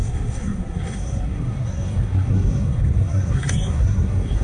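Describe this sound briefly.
Outdoor ambience.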